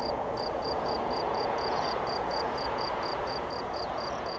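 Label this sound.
cricket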